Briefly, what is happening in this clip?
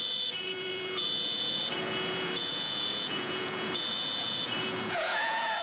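Police car siren sounding a two-tone hi-lo wail.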